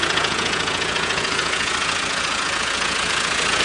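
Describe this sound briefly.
New Holland 850 tractor's diesel engine running steadily at idle, heard up close beside the engine block and gearbox.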